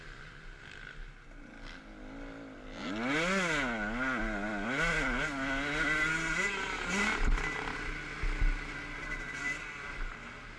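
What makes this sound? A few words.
dirt bike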